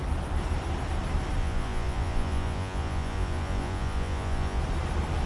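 Steady low rumble and hiss of truck-stop and interstate traffic, with heavy trucks running.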